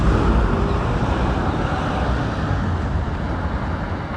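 Roadside traffic noise: a steady rumble and hiss of vehicles on a highway.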